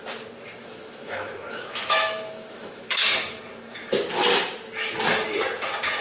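A deer hide being pulled down by hand and torn away from the hanging carcass: three sharp tearing sounds about a second apart, the first about two seconds in, then smaller ones.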